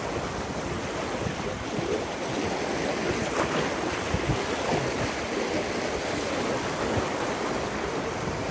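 Sea surf washing against shoreline rocks, a steady rush of water.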